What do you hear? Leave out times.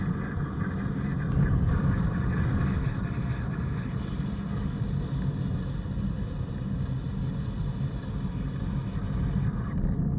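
Wind buffeting the microphone of a bicycle-mounted camera while riding at speed, with a steady low rumble of tyres on asphalt.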